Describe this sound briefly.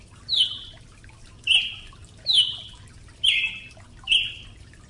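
Brazilian tanager (Ramphocelus bresilius) calling.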